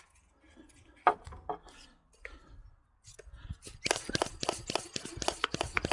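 Hand-pumped cooling-system pressure tester being connected at the header tank and pumped up to pressurise a truck's coolant system: a few scattered clicks, then a fast run of sharp clicking strokes from about three and a half seconds in.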